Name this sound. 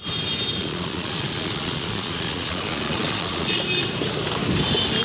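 road noise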